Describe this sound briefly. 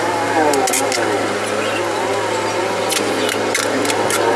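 Keys of a loose replacement laptop keyboard for an Acer Swift SF314 being pressed one at a time, giving short, scattered clicks in uneven bunches as each key is tested to see that it registers.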